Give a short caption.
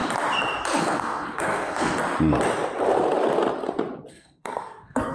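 Table tennis rally: a plastic ball is struck back and forth in quick succession, with sharp clicks off the rubber bats and the table and a steady murmur behind.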